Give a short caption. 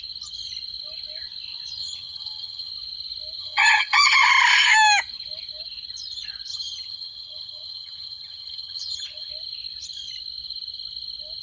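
Red junglefowl rooster crowing.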